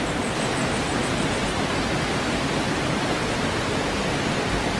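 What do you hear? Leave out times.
Waterfall rushing into a rocky pool: a steady, even roar of falling water. A few faint high chirps come through it now and then.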